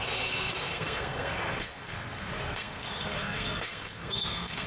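A hand-held staple gun snapping shut against a picture frame, several sharp clicks at irregular intervals, some a second or so apart.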